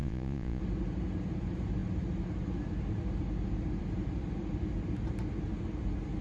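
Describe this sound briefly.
Steady cabin drone of an Airbus A320-216 on approach: its two CFM56-5B6 turbofans and the rushing airflow, heard from a window seat beside the wing, with a low hum and a few faint ticks.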